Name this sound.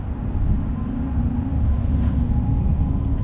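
ambulance siren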